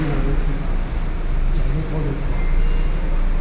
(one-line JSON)
{"title": "Chihshang Station, Chihshang Township - In the station lobby", "date": "2014-09-07 13:39:00", "description": "In the station lobby", "latitude": "23.13", "longitude": "121.22", "altitude": "271", "timezone": "Asia/Taipei"}